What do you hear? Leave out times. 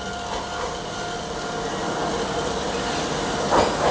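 Hankyu 6000 series eight-car electric train passing slowly through a curved station.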